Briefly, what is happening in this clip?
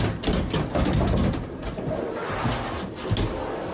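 Shower water running behind a glass shower door, with repeated knocks and squeaks against the glass as a cat paws and jumps at it and a squeegee wipes the other side.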